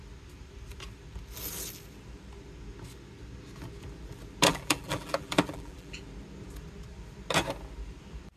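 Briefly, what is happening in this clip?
Hands working paper strips on a canvas: scattered sharp taps and clicks, some in quick clusters, with two brief rustles in between and a low steady background.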